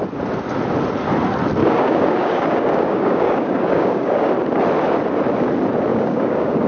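Wind buffeting the microphone of a camera carried on a moving horse: a loud, steady rushing that dips briefly near the end.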